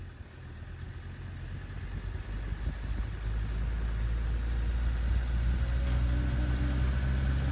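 Car engine running and growing steadily louder, then cutting off abruptly near the end.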